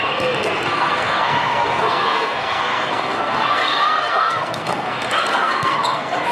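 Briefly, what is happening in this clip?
Busy indoor volleyball tournament hall: many voices calling and chattering, with volleyballs being struck and bouncing on the courts and short high squeaks.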